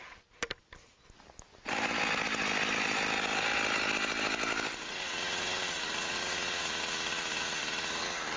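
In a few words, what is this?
chainsaw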